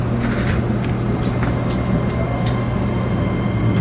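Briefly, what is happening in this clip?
Keikyu Main Line local train's electric traction equipment: a steady hum.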